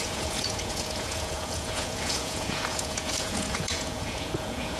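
Footsteps and twig snaps on wet forest leaf litter: a few short, sharp cracks over a quiet background with a faint steady hum, the loudest a little before four seconds in.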